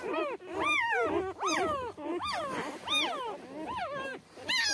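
Newborn Kangal puppies squealing and whimpering as they nurse: a quick run of short, high cries that rise and fall in pitch, several overlapping, the loudest near the end.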